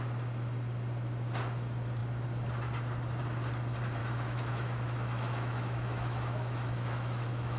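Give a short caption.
Steady low drone of machinery on an airport apron, with a few scattered knocks.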